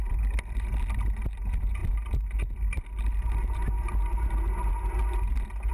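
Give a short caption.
Loud, steady wind rumble buffeting an action camera's microphone as a mountain bike descends a dirt singletrack, with scattered knocks and rattles from the bike going over bumps.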